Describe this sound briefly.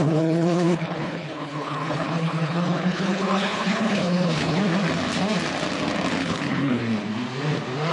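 Hyundai i20 N Rally2 rally car's turbocharged four-cylinder engine driven hard past, its note rising and falling again and again as it brakes, shifts and accelerates. Several separate passes are cut together.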